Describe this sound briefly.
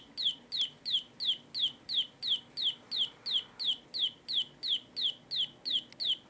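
Toy chick peeping.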